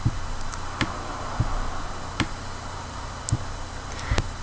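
Computer mouse clicking: about eight separate sharp clicks at uneven intervals as points of a Bezier curve are placed one by one, over a faint low hum.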